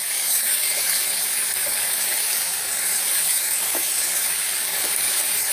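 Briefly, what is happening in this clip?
Beef pepper roast sizzling in a nonstick frying pan while it is stirred with a spatula, the gravy cooking down to a dry roast. A few light knocks of the spatula against the pan.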